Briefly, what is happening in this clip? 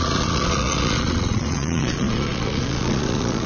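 Small automatic motor scooter engine running steadily as it is ridden, its note shifting slightly a couple of times.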